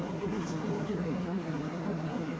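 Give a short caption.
Interior of a Seoul Line 1 electric commuter train running along the line: a steady rumble of wheels on rail and a constant low motor hum, with a few faint clicks.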